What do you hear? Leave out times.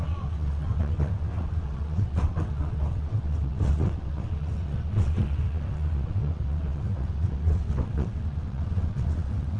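Fukui Railway F1000 low-floor tram running, with a heavy low rumble and clicks from the rails.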